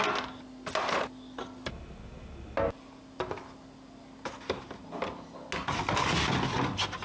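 Cardboard milk cartons being set down in a clear plastic fridge organizer bin: scattered light knocks and taps, then a longer sliding, rustling sound about five and a half seconds in.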